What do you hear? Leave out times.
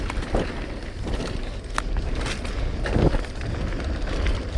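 Specialized full-suspension mountain bike ridden fast down a dirt trail: wind buffeting the camera microphone, tyres rumbling over the dirt, and the bike rattling with sharp knocks over bumps.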